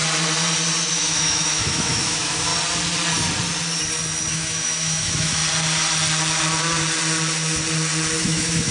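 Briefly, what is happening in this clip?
HexaKong XL-6S heavy-lift hexacopter, its six 400 kV motors driving 14-inch props, flying overhead with a steady multi-rotor buzz and a thin high whine.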